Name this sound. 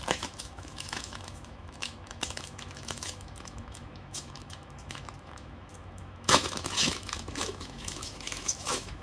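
booster pack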